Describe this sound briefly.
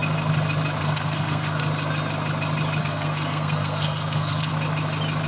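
Toyota 2E inline-four carbureted engine idling steadily, kept running for a soapy-water vacuum leak test on its hoses and carburetor.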